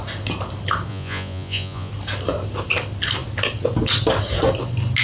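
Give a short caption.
A person chewing and biting food while eating rice and chicken curry by hand: many short, irregular mouth clicks, smacks and crunches.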